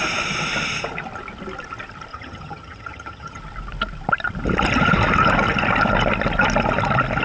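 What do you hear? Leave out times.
Scuba diver breathing through a regulator underwater.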